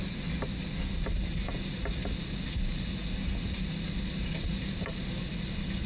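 Steady airliner cabin noise: the low hum of the engines and air system, with a thin high whine, and a few faint clicks scattered through it.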